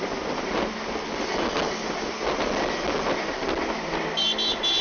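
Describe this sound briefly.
Steady road and wind noise with a low engine hum, heard from inside a vehicle travelling at highway speed.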